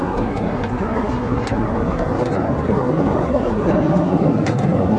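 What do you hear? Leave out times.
Wood logs burning in a fireplace: a steady rushing noise of the flames with scattered, irregular sharp crackles and pops.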